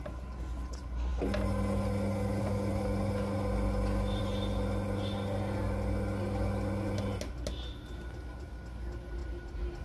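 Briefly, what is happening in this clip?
LG TurboWonder 6.0 kg top-load washer on a spin-only cycle, with a low drum rumble throughout.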